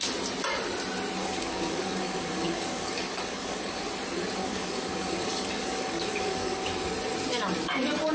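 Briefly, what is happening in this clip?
Eggplant and potato slices shallow-frying in oil in a pan, a steady sizzle.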